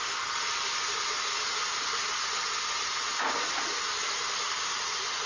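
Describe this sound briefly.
A steady high hiss with a few brief knocks as the pipes under a bathroom sink cabinet are handled.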